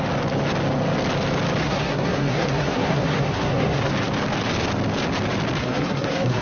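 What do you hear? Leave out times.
Engine running steadily at highway cruising speed, with heavy wind rushing over the microphone.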